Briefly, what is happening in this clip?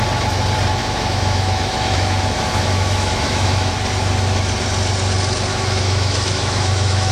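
Diesel locomotives of a Norfolk Southern freight train running, with a deep, regularly pulsing engine throb that grows steadily louder as the train approaches.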